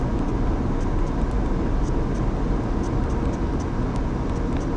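Steady low rumbling background noise with a few faint ticks.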